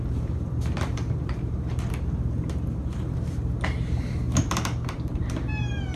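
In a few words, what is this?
cat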